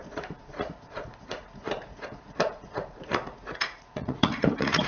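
Screwdriver turning out the small brass terminal screws of a plastic junction box: a run of light clicks and scrapes. Near the end come a few louder knocks of small metal parts and the tool going down on the wooden desk.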